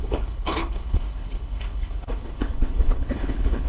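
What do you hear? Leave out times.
Light clicks and small metallic clinks of a hanging light fixture's hardware being handled at the ceiling box.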